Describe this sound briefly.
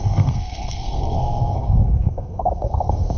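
Muffled underwater water noise picked up by a camera held below the surface: a loud, steady low rumble and sloshing, with scattered small clicks and now and then a brief hiss.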